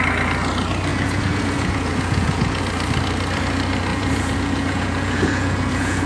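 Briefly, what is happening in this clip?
Fiat 750 four-wheel-drive tractor's diesel engine running steadily under heavy load, hauling a trailer of about 7 tonnes of cassava slowly up a steeply tilted dirt track.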